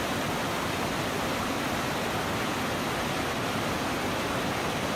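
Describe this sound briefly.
Upper Linville Falls on the Linville River, a wide cascade over rock ledges into a pool, rushing in a steady, dense roar of falling water. There are a few brief dips in level.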